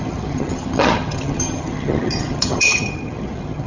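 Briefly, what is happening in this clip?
Metal spoon clinking and scraping against a glass food container: a handful of sharp clicks, two with a brief ring.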